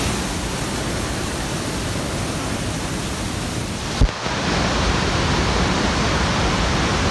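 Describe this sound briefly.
Loud, steady rush of Niagara's Bridal Veil Falls crashing onto the rocks beside the walkway.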